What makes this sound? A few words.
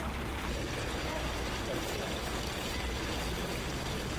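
ambience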